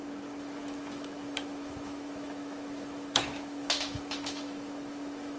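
Electrician's scissors clicking and snipping on coax cable as the dielectric is stripped: a faint click, then three sharp snips in quick succession about halfway through, over a steady low hum.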